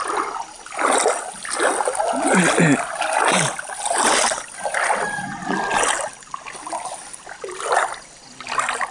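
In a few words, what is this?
water splashing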